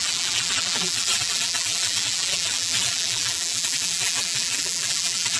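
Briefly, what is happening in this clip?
Green beans sizzling steadily as they sauté in a metal wok, stirred with a spatula that scrapes and now and then knocks against the pan.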